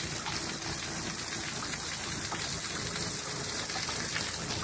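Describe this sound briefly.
Water from a natural spring dripping and running off a mossy rock overhang and splashing onto the rocks and into a shallow pool, a steady, even splashing.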